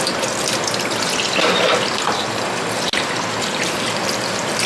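Tap water pouring steadily into a stainless steel sink over a gutted rockfish as fingers rub and rinse out its blood line, with small splashes throughout and one louder splash about one and a half seconds in.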